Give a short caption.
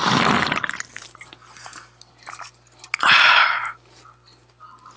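Mouth sounds of someone drinking from a can, picked up close on a headset microphone: swallowing and breathy noises in two swells.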